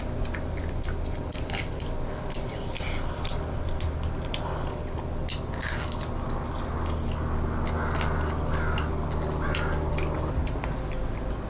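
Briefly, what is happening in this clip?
A young girl chewing and biting crispy bánh xèo (Vietnamese rice-flour crepe) close to the microphone: scattered small crunches and mouth clicks, a few of them sharper than the rest.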